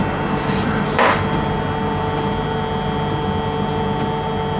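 Rosenstein & Söhne handheld smoking gun's small fan motor running, a steady hum as it pumps wood-chip smoke through its hose into a covered dome. A single sharp click about half a second in.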